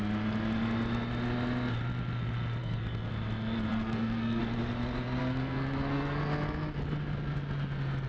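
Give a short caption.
Motorcycle engine under way, its pitch climbing through the gears with shifts between.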